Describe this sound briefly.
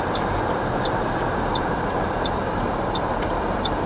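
Steady car engine and road noise heard from inside the cabin.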